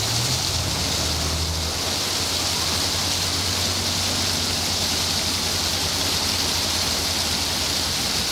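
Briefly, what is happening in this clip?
Steady rush of water pouring through a canal lock.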